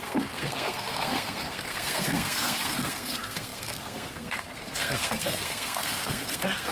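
Wooden rowboat being rowed by hand: the oars splash in the water and knock irregularly against the wooden hull, over a steady rush of noise.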